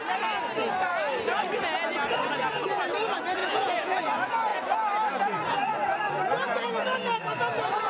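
A close, packed crowd of many voices talking and calling out over each other at once, with no single voice standing out, steady throughout.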